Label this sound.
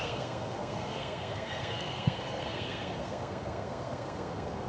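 outdoor ambience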